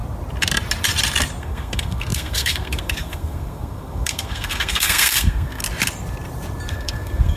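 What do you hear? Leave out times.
Steel ramrod of an 1853 Enfield rifle musket sliding and clinking in the barrel as the cartridge is rammed down, in three bouts of metallic scraping.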